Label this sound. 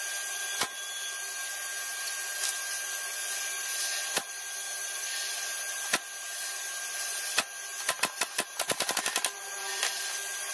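nail gun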